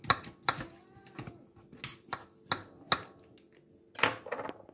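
Kitchen knife slicing button mushrooms on a wooden chopping board: a run of irregular sharp taps, two or three a second, as the blade meets the board. A longer scraping rustle comes about four seconds in.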